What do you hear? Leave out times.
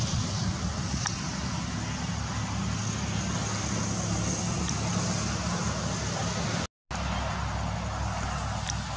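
Steady low rumble of a motor vehicle engine or road traffic out of view.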